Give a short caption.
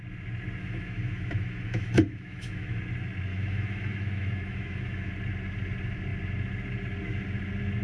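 Fendt 724 Vario tractor's six-cylinder diesel engine running steadily, heard from inside the cab while working a six-furrow reversible plough.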